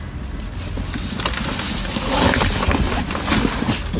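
Rustling and knocking of a person shifting and climbing out of a car's driver's seat, loudest about halfway through and dying away near the end.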